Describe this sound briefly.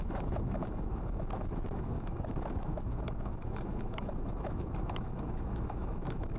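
Vehicle driving, heard from inside the cab: the engine and road noise make a loud, steady low rumble with a rattling clatter, its pitch shifting with speed.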